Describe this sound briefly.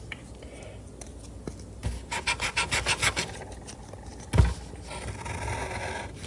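A rubber eraser and a pencil working on paper.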